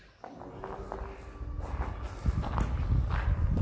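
Footsteps on a rough gravel-and-earth floor, about two steps a second, starting about half a second in and growing louder, with low rumble from the handheld camera moving.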